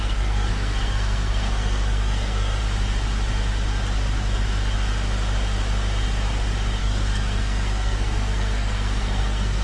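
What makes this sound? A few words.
room hum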